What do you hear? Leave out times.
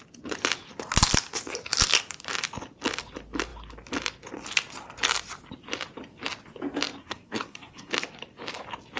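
Close-miked eating of spicy seafood: crunchy bites into crab and shrimp shell and meat, with chewing, as a dense run of sharp crackles.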